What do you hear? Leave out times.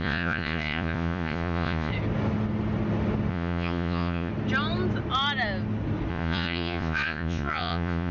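Talking inside a moving pickup truck's cab over the vehicle's steady low engine and road drone.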